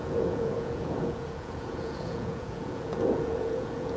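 A flying insect buzzing steadily close by, loudest about three seconds in, over a low rumbling noise.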